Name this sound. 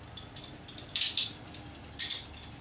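hand tools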